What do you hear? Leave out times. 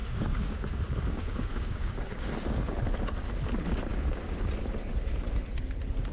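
Mountain bike riding over a rough dirt trail: the bike rattles and knocks continuously over bumps, over tyre noise and a heavy rumble of wind on the microphone.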